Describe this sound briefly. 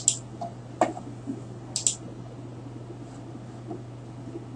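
Computer mouse button clicks.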